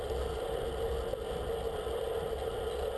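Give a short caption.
Wind rushing over the microphone of a camera mounted on a road bike riding at speed, a steady low buffeting rumble under a constant hum.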